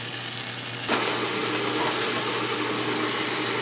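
Butter sizzling under a pie-crust hand pie frying in an 8-inch cast iron skillet over medium-low heat: a steady, gentle sizzle that gets a little louder about a second in.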